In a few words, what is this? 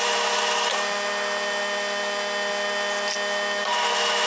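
machine noise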